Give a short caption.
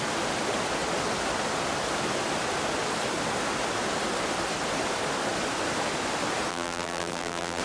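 A steady, even hiss like static or rushing water, unchanging throughout, with no distinct train or engine sounds standing out.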